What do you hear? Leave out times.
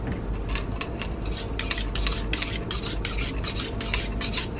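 A butcher's knife being honed on a sharpening steel.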